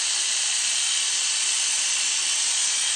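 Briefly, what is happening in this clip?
Corded electric hair clippers running steadily as they cut short hair over a comb at the sides and back of the head.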